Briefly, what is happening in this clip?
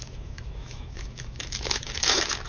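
Foil trading-card pack wrappers being torn open and crinkled by hand, in irregular bursts of crackle.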